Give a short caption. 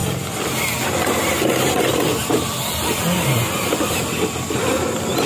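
Small RC crawler truck running.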